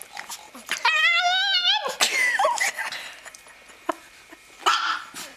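Chihuahua whining in one long, wavering, high note of about a second, then giving several short yips and barks.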